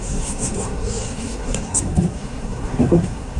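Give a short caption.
Mostly near silence.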